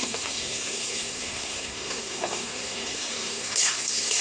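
Sliced onions sizzling as they fry in hot oil and butter in a steel kadhai, a steady hiss. About three and a half seconds in, a spatula scrapes and clinks against the pan as the onions are stirred.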